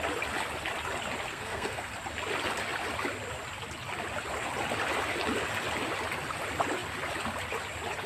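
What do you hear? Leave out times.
A fast-flowing, rain-swollen ditch rushing steadily over the bank edge.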